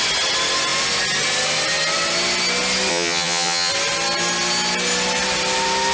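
Porsche 991.1 GT3 Cup car's naturally aspirated flat-six under full-throttle acceleration, heard from inside the car. The pitch climbs through the revs, drops sharply at each of about three upshifts and then climbs again.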